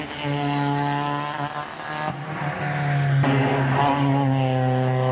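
Rally car engines running at high revs on a stage, the note held steady for long stretches with a few short breaks and changes in pitch as the cars shift and lift off.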